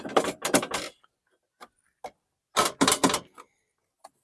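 Clattering and scraping of a loose cover plate being worked out from above the hood latch at the front of a Camaro's engine bay: two bursts of quick knocks and rattles, the second about two and a half seconds after the first.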